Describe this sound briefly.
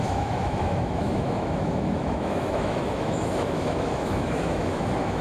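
Cabin noise of an MTR Adtranz-CAF electric multiple unit running at speed: a steady rumble of wheels on rail.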